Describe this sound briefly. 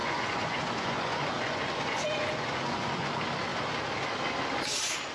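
Heavy truck engine running steadily.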